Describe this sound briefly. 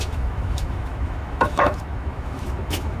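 Engine oil trickling and dripping from the car's oil pan into a drain pan, with many small drip ticks.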